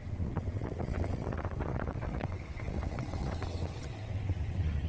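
Car driving on a wet street, heard from inside the car: a steady low engine and road rumble with scattered short clicks and tyre noise, growing somewhat louder about two-thirds of the way through.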